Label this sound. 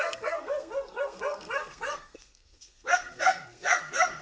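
dog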